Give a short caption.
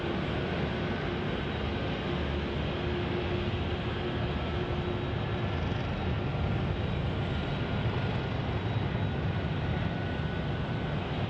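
Jet airliner engines running: a steady, loud rumble and hiss with faint whines that slide slowly in pitch.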